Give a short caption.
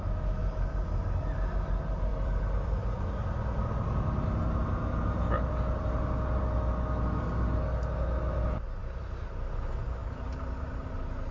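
Semi truck's diesel engine running at low speed, heard from inside the cab as the truck rolls slowly through a turn.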